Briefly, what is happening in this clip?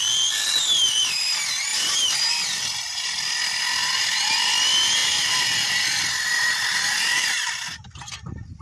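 Handheld electric circular saw cutting through a thick block of hard acacia (kikar) timber.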